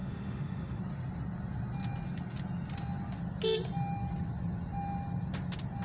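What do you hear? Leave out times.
Car interior on the move: a steady low rumble of engine and tyres on a wet road.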